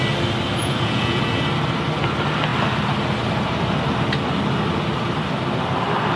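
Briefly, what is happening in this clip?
Steady rushing noise like road traffic, with a faint low hum.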